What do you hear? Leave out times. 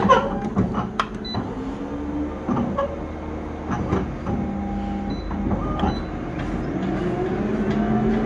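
Office colour photocopier making a copy.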